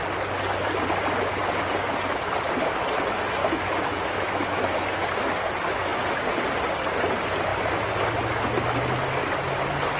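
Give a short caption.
Small trout stream rushing steadily over rocks as it spills out of a concrete culvert, a constant splashing riffle.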